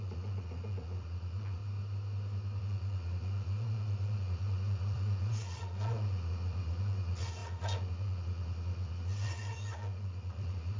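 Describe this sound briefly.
Meat bandsaw running with a steady motor hum while its blade cuts a lamb loin into loin chops through the bone.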